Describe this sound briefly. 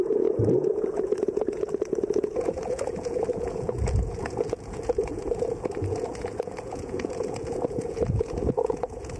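Underwater recording: a steady droning hum from a boat engine carried through the water, peppered with small clicks and crackles.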